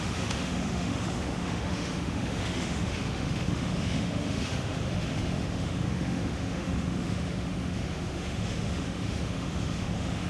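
Wind buffeting the microphone over small waves lapping on the water, with a steady low drone from the passing tow.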